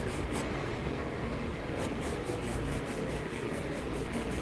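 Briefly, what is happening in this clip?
Graphite pencil scratching on sketchbook paper in a run of quick, even hatching strokes.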